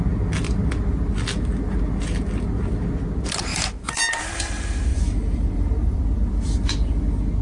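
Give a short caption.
Soft handling of a baguette loaf with faint crackles of the crust.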